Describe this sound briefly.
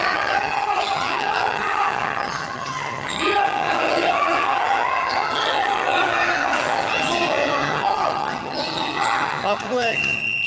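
A basketball being dribbled on a hardwood gym floor, with several voices calling out and echoing around the hall.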